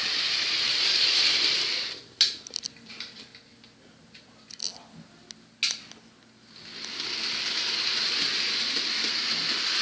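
A Bachmann Thomas model train's electric motor and wheels running on the track as a steady high whir. It stops a little past one and a half seconds in, a few sharp clicks follow, and it starts running again about six and a half seconds in.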